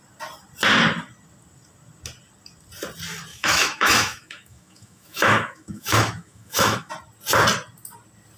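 Kitchen knife slicing ginger on a plastic cutting board: separate chops at an uneven pace of roughly one a second, each a short knock of the blade meeting the board, the loudest about half a second in.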